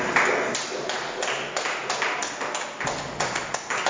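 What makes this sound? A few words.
hand claps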